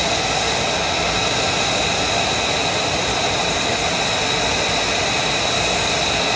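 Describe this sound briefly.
F-35 fighter's jet engine idling: a steady hiss with a high, steady whine.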